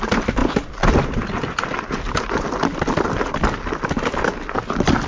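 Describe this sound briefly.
Electric unicycle's knobby tyre rolling and dropping over loose rocks and gravel on a rocky trail, giving an irregular clatter of knocks and crunches.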